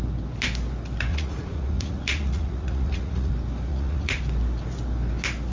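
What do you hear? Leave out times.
Diamond painting pen pressing resin drills onto the sticky canvas.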